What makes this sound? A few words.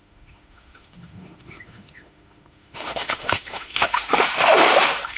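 water splash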